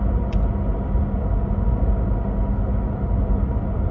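Steady low rumble and hum of a car heard from inside the cabin, with a faint click about half a second in.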